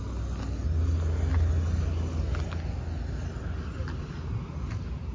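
Footsteps on a concrete-block foundation wall and loose stone, a few short scuffs about a second apart, over a low rumble that swells about one and a half seconds in and then fades.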